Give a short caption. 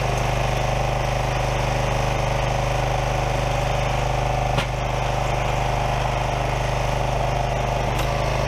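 Small gas engine of a Craftsman 27-ton log splitter running steadily while firewood rounds are split.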